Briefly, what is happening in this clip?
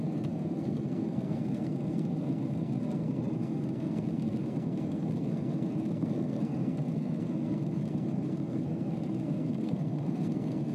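Steady cabin roar of a Boeing 777-300ER climbing out, its GE90 engines and rushing airflow heard from a window seat beside the wing. The sound is a deep, even rumble with no change in level.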